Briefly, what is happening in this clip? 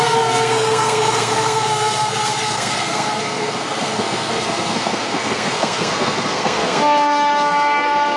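An EMD GT46MAC (WDG4) diesel-electric locomotive.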